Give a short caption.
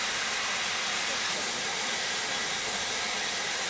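Steam train on the move, rumbling with many short clicks and clanks.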